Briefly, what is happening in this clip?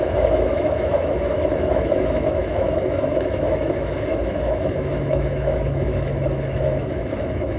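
Cake-decorating turntable (lazy Susan) spun by hand, its bearing whirring steadily.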